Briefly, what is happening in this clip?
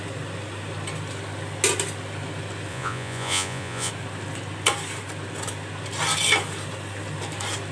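Perforated steel skimmer ladle stirring yogurt into a sizzling masala in a metal pot, with irregular scrapes and clinks of the ladle against the pot, over a steady low hum.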